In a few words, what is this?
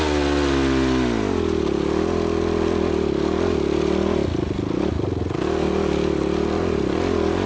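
ATV engine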